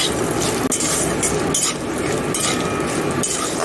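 Peanuts sizzling as they fry in oil in a metal kadai, stirred with a metal spatula that scrapes and clinks against the pan several times.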